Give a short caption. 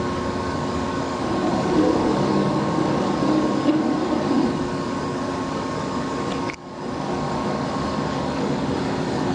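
Durma HAP 30160 175-ton CNC hydraulic press brake running.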